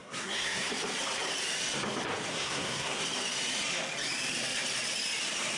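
R/C monster trucks launching and racing side by side down a concrete floor: motor whine and tyre noise that start abruptly about a third of a second in and run on steadily.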